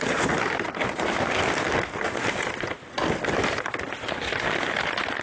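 Old brown paper bag crinkling and crackling as it is handled and folded by hand, with a short pause about three seconds in.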